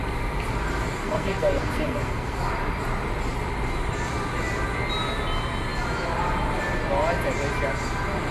Pingtung Station, Pingtung City - In the station lobby
In the station lobby